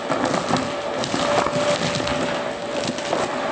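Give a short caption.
Vacuum cleaner running with a steady whine, its bare hose wand sucking up a pile of stuffing, confetti and small hard pieces from carpet; the hard bits clatter and click as they are pulled up the hose.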